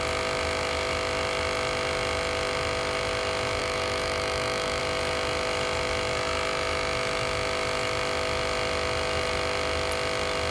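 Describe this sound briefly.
Small aquarium air pump humming steadily, a mix of several held tones over a low rumble.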